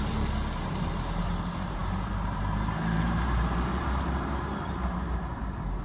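Car engine running with road noise, a steady low hum that slowly fades out.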